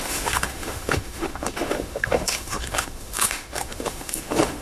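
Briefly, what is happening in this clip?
Close-miked eating sounds: chewing and crunching with scattered sharp clicks, several of them louder, of chopsticks against a ceramic bowl.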